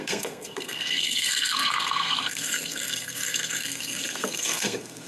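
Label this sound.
water dispenser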